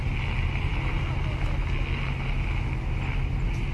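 Steady open-air harbour ambience: a low rumble of wind on the microphone with distant boat traffic, and a steady hiss in the upper range, with no distinct events.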